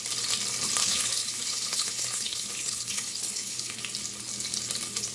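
Chopped garlic, cumin seeds and dried red chilies sizzling in hot oil in a stainless steel saucepan: a steady hiss with frequent small crackling pops, the tempering of the spices before the vegetables go in.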